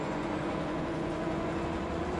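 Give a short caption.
Scania L94UB bus under way, heard from its rear seats: the rear-mounted nine-litre five-cylinder diesel runs with a steady drone. Several tones in it drift slowly up and down with road speed, over constant road and body noise.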